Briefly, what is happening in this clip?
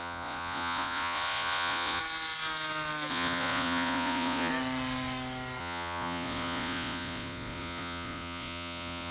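Super Tigre 4500 two-stroke engine, converted to run on gasoline, turning a 22x8 propeller on a large radio-controlled aerobatic plane in flight.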